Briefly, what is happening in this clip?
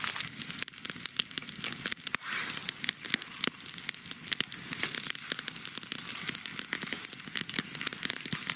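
Food sizzling and crackling in a frying pan, a steady dense spatter of tiny pops.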